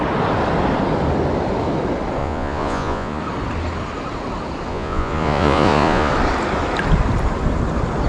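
Wind buffeting the microphone over choppy water lapping close by, with a swell in the wash about five and a half seconds in.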